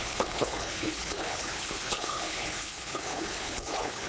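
Potato chunks sizzling in hot mustard oil in a metal kadai while a metal spatula stirs them, with scraping and short clinks of the spatula against the pan.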